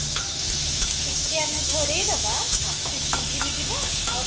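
Chopped vegetables frying in hot mustard oil in a metal kadai. They sizzle steadily while a flat metal spatula stirs and scrapes them, with repeated clicks of the spatula against the pan.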